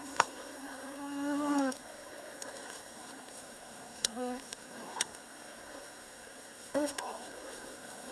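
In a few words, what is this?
insects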